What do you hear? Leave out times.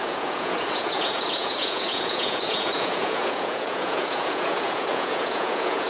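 Insects chirping in rapid, evenly pulsed high trills that run on without break.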